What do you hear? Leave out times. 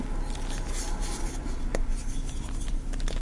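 Fingers crushing and crumbling pieces of reformed gym chalk.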